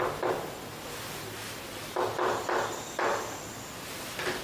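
Chalk tapping and scraping on a chalkboard as Japanese characters are written: two sharp taps at the start, a quick run of four in the middle and one more near the end.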